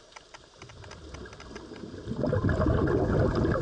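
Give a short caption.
Exhaled air bubbling out of a scuba regulator, heard underwater.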